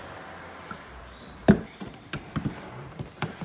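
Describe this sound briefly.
Ozito cordless impact driver running in four short bursts.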